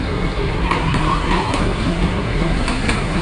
Minzu Overpass, Taoyuan - Traffic noise
Train traveling through, Sony PCM D50 + Soundman OKM II